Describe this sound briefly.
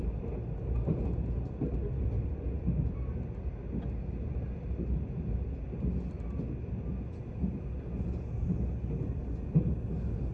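Mugunghwa-ho passenger train heard from inside a coach, running at speed: a steady low rumble of wheels on rails with scattered short knocks.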